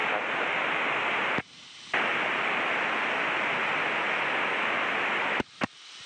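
Loud hiss of static from a Cessna 152's COM radio in the headset. It cuts out abruptly for about half a second a little after a second in, and again briefly near the end, with a click at each break, then slowly swells back. The uploader takes this static for the sign of the COM radio slowly dying.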